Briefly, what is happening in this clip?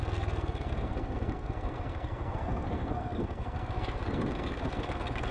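Royal Enfield Himalayan's 411 cc single-cylinder engine running as the motorcycle rides a rocky dirt trail, with frequent knocks from the bike bouncing over the rocks.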